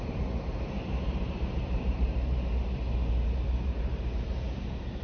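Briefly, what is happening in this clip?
Munich U-Bahn train running through a tunnel, heard from inside the passenger car: a steady deep rumble of wheels on rails.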